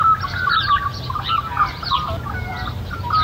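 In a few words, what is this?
birds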